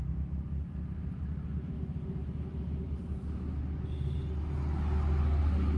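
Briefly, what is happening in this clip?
Passing road traffic: vehicle engines running by with a steady low rumble.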